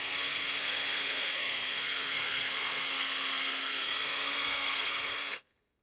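Cordless drill running at a steady speed while fitting a metal hinge to a wooden board, then stopping abruptly near the end.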